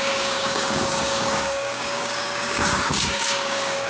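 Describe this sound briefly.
Cordless stick vacuum running with a steady whine as its floor head is pushed over a shag rug.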